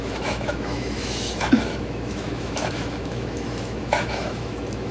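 Chef's knife slicing cooked tri-tip beef on a wooden cutting board: a few short knife strokes through the meat, each ending in a soft tap on the board, about a second apart, over a low steady hum.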